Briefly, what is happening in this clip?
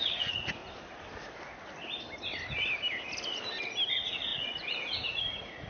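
Songbirds singing outdoors in bouts of quick, chirping phrases.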